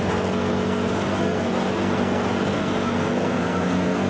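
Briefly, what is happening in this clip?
Dodge Ram pickup's engine held at high revs, its pitch rising and falling, with a high whine riding above it, as the truck sits stuck in deep mud.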